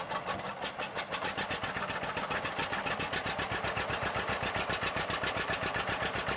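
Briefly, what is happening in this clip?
Ford tractor engine running steadily and fading as the tractor pulls away.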